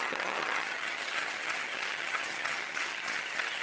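A roomful of parliamentarians applauding, a steady round of hand-clapping, with a voice or two showing briefly in the first second.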